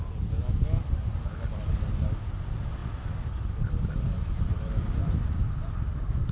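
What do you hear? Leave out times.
Wind buffeting the microphone of a camera held out on a selfie stick during a tandem paraglider flight.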